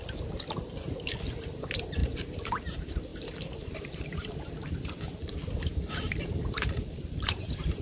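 Wind rumbling on the microphone, with scattered light clicks and ticks.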